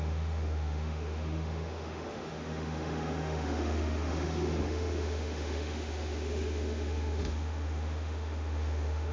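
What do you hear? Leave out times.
Bobcat S150 skid-steer loader's diesel engine running steadily under load as the machine pushes straw bedding across a barn floor, its pitch rising and falling as it works.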